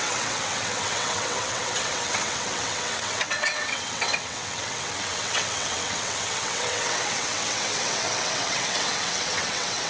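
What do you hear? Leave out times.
Double disc grinding machine running, grinding connecting rods under a coolant spray.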